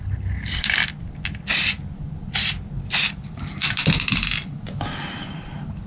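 Aerosol spray-paint can sprayed in four short hissing bursts, about one a second, followed about three and a half seconds in by a quick run of metallic clicks and a last faint hiss.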